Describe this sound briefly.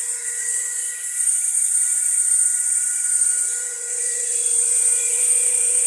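Dremel rotary tool running steadily with a high whine, grinding down a corgi puppy's toenails; its pitch shifts slightly now and then.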